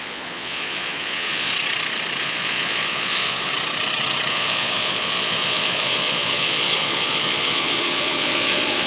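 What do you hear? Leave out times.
A CC 203 diesel-electric locomotive hauling a passenger train passes by, its diesel engine running under load.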